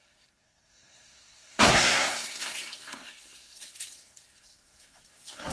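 A single handgun shot, followed by glass shattering and bottles clinking as they break. Near the end there is a second crash of breaking glass.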